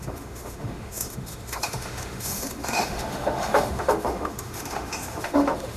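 Engine drive belts being worked off their pulleys by gloved hands: light rubbing and rustling with scattered small clicks and clinks, busier from about two and a half seconds in.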